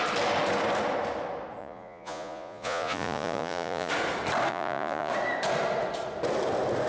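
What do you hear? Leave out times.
Skateboards rolling on a concrete floor, with many sharp pops, slaps and thuds of boards being popped, landing and hitting the ground, echoing off concrete walls.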